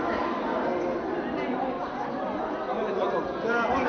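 Many people chatting at once in a large church hall, a continuous babble of overlapping voices with no one voice standing out.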